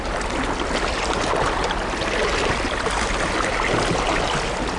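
Small waves lapping and trickling among shoreline rocks: a steady wash with scattered faint splashes and clicks.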